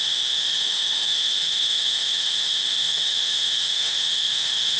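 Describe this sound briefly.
Steady, high-pitched drone of a forest insect chorus.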